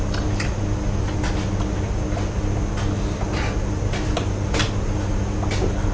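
Room tone with no voice: a steady low hum under scattered small clicks and taps, one a little louder about three quarters of the way through.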